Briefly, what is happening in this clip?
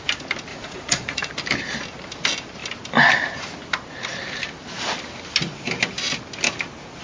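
Scattered small clicks and rustles of hands moving cables and parts inside a desktop computer case.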